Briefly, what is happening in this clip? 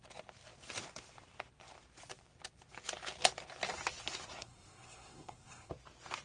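Paper and cardstock rustling and crinkling as the pages, tags and envelope of a handmade junk journal are handled and flipped, with scattered sharp paper flaps and taps.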